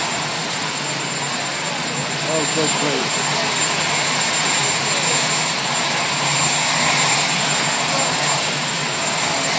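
A steady, even roar with a thin high whine running through it, and faint voices of onlookers underneath.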